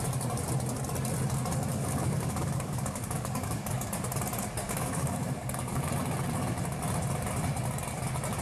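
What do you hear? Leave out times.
First-generation Chevrolet Camaro drag car's V8 idling steadily while the car creeps along at low speed, with no hard revving.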